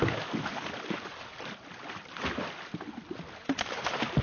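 Water splashing and slapping as a juvenile blacktip shark thrashes at the side of the boat, with a string of sharp knocks and thumps; the shark drops back into the water with a splash near the end.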